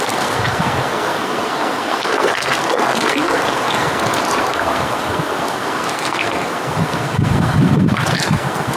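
A canoe being paddled on calm water: paddle strokes swirl and splash, water trickles off the blade, and light lapping runs along the hull. The strokes come in irregular clusters, the loudest a little past the middle.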